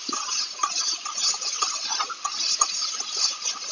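Potato wedges sizzling in hot oil in a black kadai while a flat metal spatula stirs them, with frequent scraping clicks of metal on the pan.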